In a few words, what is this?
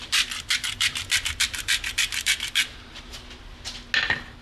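salt shaker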